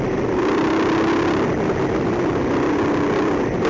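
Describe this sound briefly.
Go-kart engine heard on board, loud and close, running hard through a lap; its pitch rises and falls repeatedly as the kart accelerates out of corners and slows into them.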